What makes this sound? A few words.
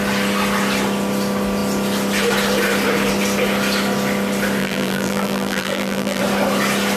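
water tap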